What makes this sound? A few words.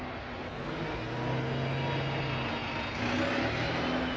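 bus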